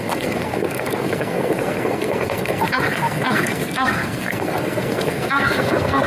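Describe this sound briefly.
Young swans feeding from a tray of grain at the water's edge: steady wet dabbling and many small clicks of bills picking through the feed.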